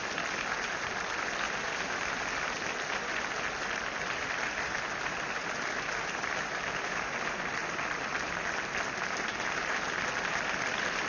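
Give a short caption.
Audience applauding, even and sustained.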